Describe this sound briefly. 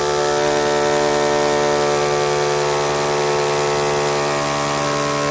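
Makita cordless drill running steadily as it bores into a plastered masonry wall, its motor holding one even pitch.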